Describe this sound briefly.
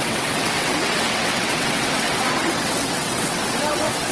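Heavy tropical downpour: rain falling hard and steadily, an even, unbroken hiss.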